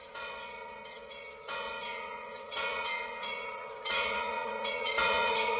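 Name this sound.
church bell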